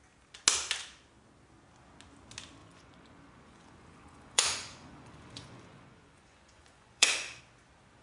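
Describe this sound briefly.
Steel bonsai shears snipping through the roots of a Japanese maple bonsai: four sharp, spaced cuts.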